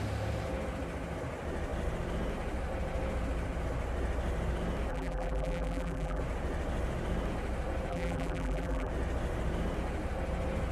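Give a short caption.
Heavy diesel semi-trucks driving past one after another, their engines pulling and changing pitch, with tyres hissing on wet pavement at the loudest pass.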